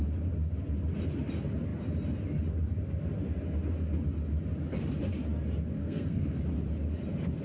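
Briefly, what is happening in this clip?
BKM-60102 tram running along the line: a steady low rumble of wheels on rails.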